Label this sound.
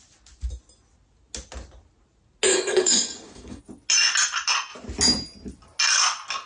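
tea set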